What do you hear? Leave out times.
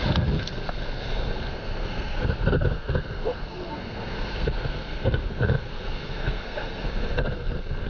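Wind rushing over the microphone with water churning and splashing as a stand-up paddleboard rides whitewater in to the beach.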